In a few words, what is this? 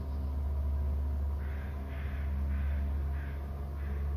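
bird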